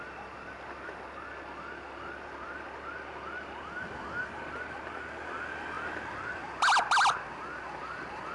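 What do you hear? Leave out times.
Emergency vehicle sirens moving through traffic.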